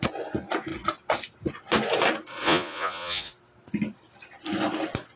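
Metal coins clinking as they are scooped up by hand, jingled in the palm and set down into stacks on a tabletop. The clinks come irregularly, with some sliding and scraping of coins between them.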